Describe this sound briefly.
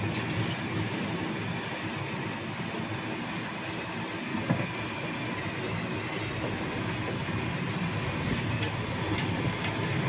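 Sabudana vadas deep-frying in a large iron kadhai of hot oil: a steady, dense sizzle.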